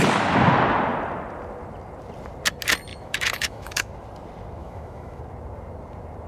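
A single shot from a Marlin 1895 SBL lever-action rifle in .45-70 Government, the report fading over about a second and a half. About two and a half seconds in comes a quick run of sharp metallic clacks as the lever is worked to eject the spent case and chamber the next round.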